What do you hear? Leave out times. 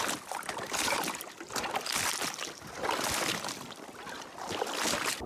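Thin ice over shallow water being broken up.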